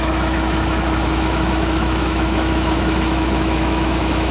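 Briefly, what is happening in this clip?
Massey Ferguson 240 tractor's three-cylinder diesel running steadily under load, turning a tubewell pump through its PTO shaft, with a steady whine over the engine and water gushing from the pump's delivery pipe.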